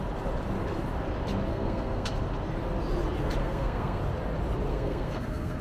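Open city-square ambience: a steady low rumble of traffic with faint voices, and a few light clicks a second or two in.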